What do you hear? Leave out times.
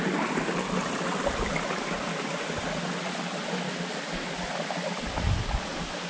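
Rushing stream water, a steady even hiss.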